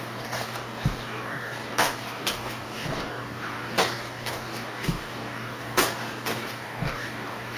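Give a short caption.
Feet landing on and around a folding gym mat during a jumping exercise.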